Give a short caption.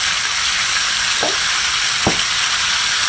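Chicken pieces sizzling steadily as they brown in a stainless steel skillet over medium-high heat.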